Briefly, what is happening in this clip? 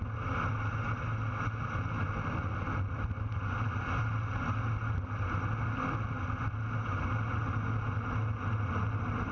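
Steady, even drone of a vehicle travelling at speed, engine noise mixed with wind rush, heard from a camera mounted on the vehicle.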